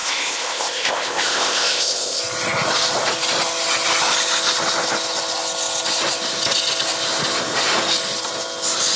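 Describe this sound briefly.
Pressure washer spraying a high-pressure jet of water onto a generator's metal panels and frame: a continuous hiss and spatter that shifts in tone as the jet moves, with a steady hum underneath.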